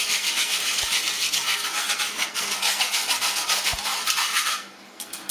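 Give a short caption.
Wire whisk rubbing against a stainless steel mesh strainer in quick back-and-forth strokes, pushing pandan batter through the sieve.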